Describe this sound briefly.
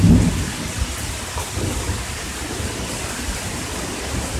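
Thunder rolling over steady heavy rain.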